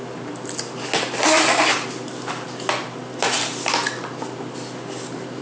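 Crinkling and rustling of a stiff plastic snack pouch being handled and turned over, in short scattered bursts with a few sharp clicks.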